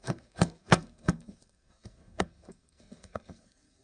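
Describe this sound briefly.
Dry soap crunching and crackling as a hand presses into a tray of soap flakes and a knife cuts through a soap bar.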